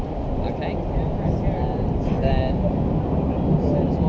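Wind buffeting the camera microphone: a loud, uneven rumble, with faint voices in the background.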